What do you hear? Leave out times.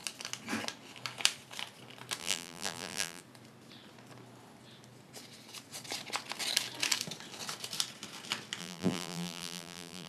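A sheet of chart paper being folded and creased by hand.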